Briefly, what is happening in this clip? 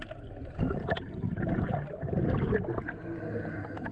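A scuba diver breathing underwater through a regulator.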